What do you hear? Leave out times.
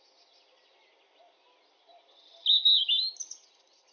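European robin singing.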